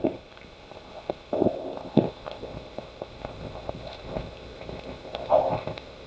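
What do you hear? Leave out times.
Muffled underwater sound picked up by a camera held under the surface of the lake.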